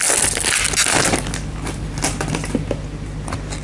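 Foil trading-card booster pack wrapper crinkling as the cards are pulled out of the freshly torn pack, for about a second and a half, then only faint card-handling clicks.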